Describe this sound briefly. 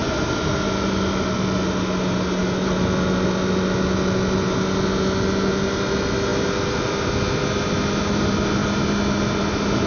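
Yamaha FZ6R motorcycle's inline-four engine running at a steady cruise, its pitch shifting slightly up and down with small changes in throttle, under a steady rush of wind noise. Recorded through a microphone hidden behind the fairing.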